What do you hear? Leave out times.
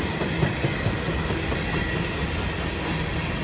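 Coal hopper cars of a freight train rolling past, a steady rumble of steel wheels with repeated clickety-clack over the rail joints. Faint thin high-pitched tones run through it.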